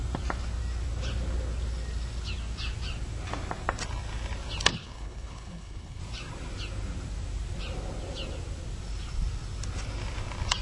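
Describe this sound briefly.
Birds chirping outdoors.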